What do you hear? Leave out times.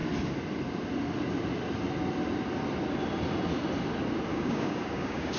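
JR West-built 521 series electric train pulling away and accelerating past.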